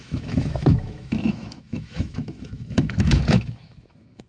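Knocks and rattles of an RV's screen door and entry door being opened, in a run of short clatters, the loudest about a second in and again around three seconds in.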